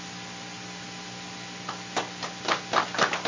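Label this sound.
applause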